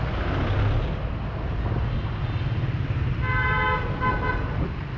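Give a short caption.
Dense street traffic of motorbikes and cars, heard from among them on the road: a steady rumble of engines and tyres.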